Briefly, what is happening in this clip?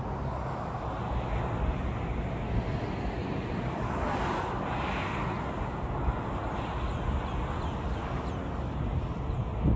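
Steady hum of road traffic in the background, with a low rumble and no clear single event.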